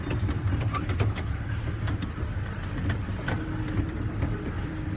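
Small amusement ride train rolling along, a steady low rumble with scattered clicks and knocks from the carriage. A faint steady hum joins about three and a half seconds in.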